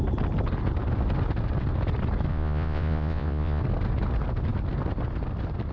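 Heavy wind rushing and buffeting over the microphone of a bass boat under way on open water, easing off near the end.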